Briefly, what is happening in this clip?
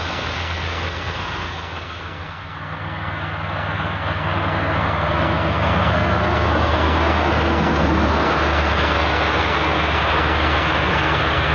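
Scania R500 truck's V8 diesel on a straight-pipe exhaust, a deep steady drone as the truck drives past under load.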